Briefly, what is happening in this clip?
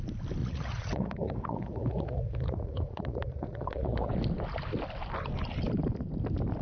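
Wind buffeting the microphone in a steady low rumble, with water sloshing and splashing as a hooked flathead is drawn through the shallows; many small sharp ticks run through it.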